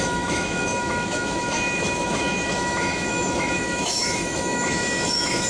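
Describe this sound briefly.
Freight wagons of a long KiwiRail train rolling past, with a steady rumble and clatter of wheels on rail, a few sharp clicks as wheels cross the joints, and a steady high ringing tone throughout.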